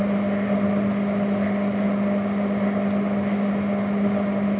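A steady low hum with a faint hiss behind it.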